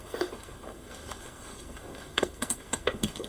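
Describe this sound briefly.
Close-miked eating sounds: scattered crisp bites and chewing with light clicks.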